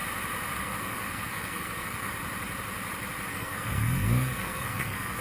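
Motorcycle engine idling at a standstill, with an engine briefly revving up, rising in pitch, about three and a half seconds in.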